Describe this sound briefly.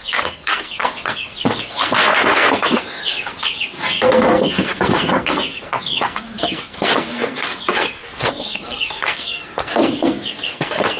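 Chickens clucking and calling: many short calls falling in pitch, in quick irregular succession, over a faint steady high tone.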